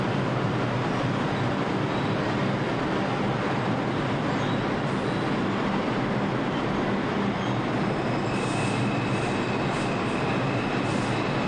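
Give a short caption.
R142 subway train running through the station at speed without stopping, a steady loud rumble of wheels on rail.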